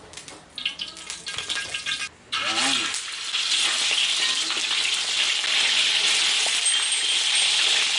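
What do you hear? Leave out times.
Raw chicken pieces frying in hot oil in a wok.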